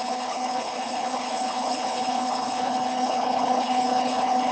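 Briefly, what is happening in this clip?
Electric power tool running steadily against wood, its motor giving a constant hum over the rasp of the work.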